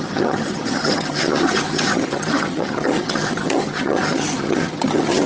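Newborn puppies suckling at their mother: irregular soft smacking and clicking noises.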